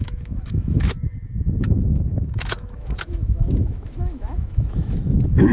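Wind rumbling on the microphone, with five or six sharp clicks or knocks spaced about a second apart in the first half. A few short pitched calls come in the second half, and a louder voice-like call comes right at the end.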